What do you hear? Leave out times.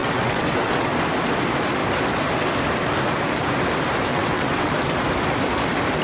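Steady rain falling on garden foliage and wet ground, an even hiss that does not let up.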